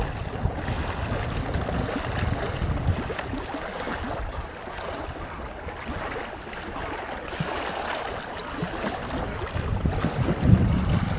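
Ambience of open water lapping, with wind gusting on the microphone; the gusts grow stronger near the end.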